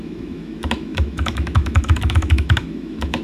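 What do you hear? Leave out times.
Typing on a computer keyboard in several quick runs of keystrokes with short pauses between.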